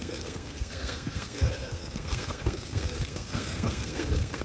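Mountain bike descending a wet, muddy trail: irregular knocks and clattering from the bike over the rough ground, over a steady hiss of tyre and wind noise.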